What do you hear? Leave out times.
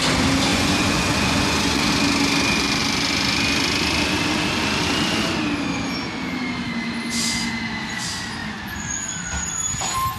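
Garbage truck's engine.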